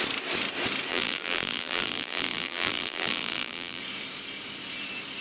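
Pneumatic impact wrench hammering on the threaded rod of a bearing puller to draw a bearing off a manual transmission shaft. For about four seconds it pulses about three times a second, then it settles into a steadier whirring run with a hiss.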